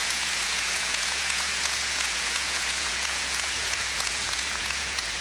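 Large audience applauding: a dense, even patter of many hands clapping, beginning to fade near the end.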